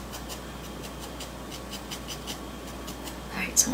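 A felting needle jabbing repeatedly into wool on a foam pad: faint, quick, scratchy pokes at an even pace.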